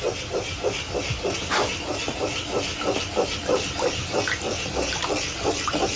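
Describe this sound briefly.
A brush working liquid glaze in a pot and onto an unfired raku tea bowl.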